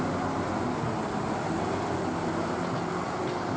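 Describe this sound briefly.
Diesel engines of heavily loaded lorries labouring slowly through mud, a steady loud drone.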